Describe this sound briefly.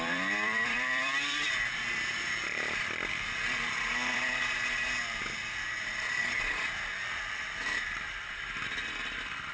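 Dirt bike engine heard from the rider's helmet, revving up and easing off again and again as the bike accelerates and shifts.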